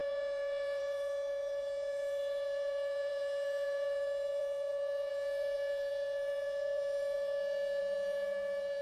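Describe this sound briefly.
H.O.R. Siro-Drone outdoor warning siren sounding the full alert signal of a tornado siren test: a loud, steady, unwavering tone with several overtones.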